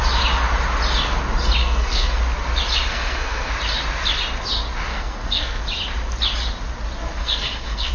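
A small bird chirping repeatedly, short high chirps about two a second, over a low steady rumble.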